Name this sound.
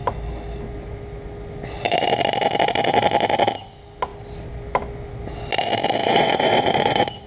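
arc welder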